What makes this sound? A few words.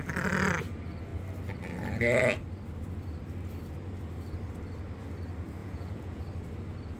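sheep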